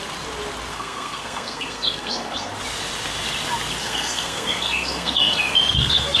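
Songbird chirping: a few short notes about one and a half seconds in, then a fast run of chirps over the last couple of seconds. A low thump comes near the end.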